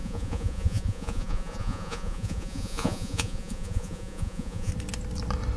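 Small side cutters snipping component leads on a circuit board: several sharp clicks, the two loudest a little after three seconds in.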